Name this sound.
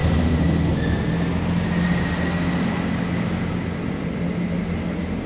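diesel train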